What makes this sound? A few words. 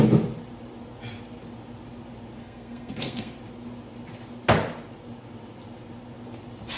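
knocks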